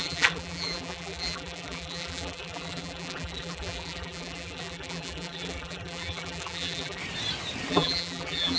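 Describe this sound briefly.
A crowd of young quail chicks peeping in heated brooder boxes: a continuous chorus of short, high chirps.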